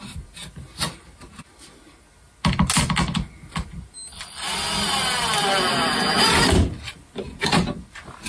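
Cordless drill driving a screw through a wooden holder into the wall. A short burst comes about two and a half seconds in, then a longer run with a shifting motor whine that ends in a sharp knock about six and a half seconds in. Light handling clicks come in between.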